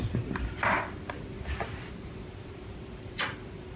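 A MacBook Pro's lid being lifted open and the machine handled: a few light clicks and taps, with one click a little under a second in and a sharper, brighter click about three and a half seconds in, over a faint steady hum.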